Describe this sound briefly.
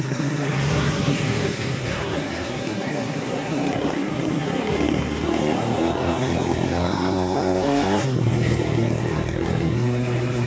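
Motor vehicles passing by on the road, one after another, each swelling and fading.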